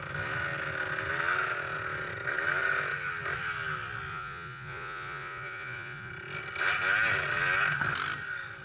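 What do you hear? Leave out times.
Dirt bike engine running and revving up and down while riding over rough, muddy ground, the pitch rising and falling with the throttle.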